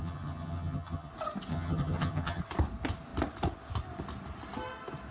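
Irregular knocks and taps of a football bouncing and footsteps on a paved stone patio, over a steady low rumble.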